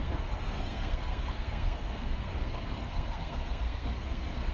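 Steady road traffic noise from cars driving through a flooded, waterlogged road, under a continuous low rumble.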